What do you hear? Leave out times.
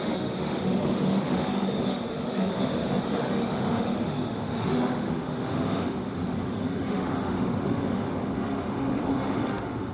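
Antonov An-124's four Progress D-18T turbofan engines passing overhead in a flyby. The engine noise swells to a peak mid-pass and eases off as the aircraft moves away, with a whine that slowly falls in pitch.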